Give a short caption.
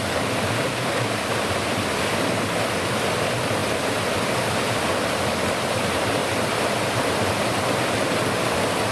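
Rushing water of a rocky stream cascading over rock into pools: a steady rush that grows gradually louder.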